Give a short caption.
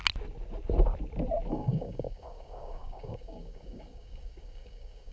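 Underwater sound picked up by an action camera in its waterproof housing.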